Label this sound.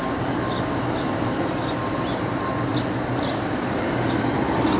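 garbage truck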